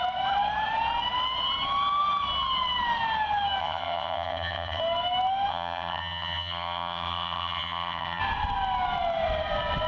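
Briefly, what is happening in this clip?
Fire engines leaving on an emergency call.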